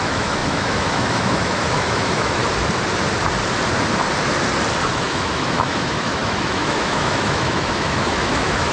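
Rocky forest stream rushing over rapids: a steady, noisy rush of water.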